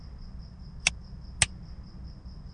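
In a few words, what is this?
clicks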